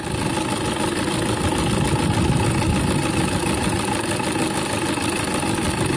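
Twin-cylinder vertical steam engine of a 1:5 scale model steam lorry running steadily under load, a fast even beat of exhaust and valve gear over a steady hiss, with the engine working hard.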